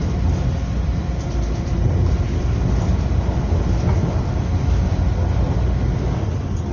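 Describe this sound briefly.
Train running along the track, heard from inside a carriage: a steady low rumble with scattered clacks of the wheels over the rails.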